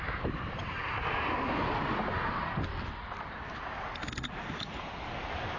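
Wind buffeting the microphone of a camera on a moving bicycle, over road and passing traffic noise that swells briefly about half a second in. A few sharp clicks come near the end.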